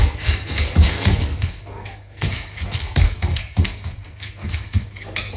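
A dog's claws clicking and tapping on a wooden floor as it walks and turns, with quick sniffing as it searches along the fronts of a washing machine and tumble dryer. Short irregular clicks come several times a second.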